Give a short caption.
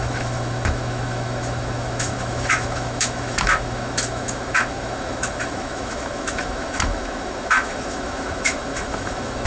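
Soldering gun humming steadily while held on to clear solder from circuit-board holes.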